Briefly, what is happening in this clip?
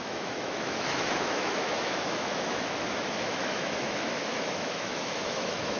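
Sea surf washing up a sandy beach.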